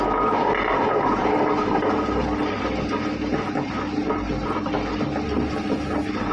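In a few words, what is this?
wet grinder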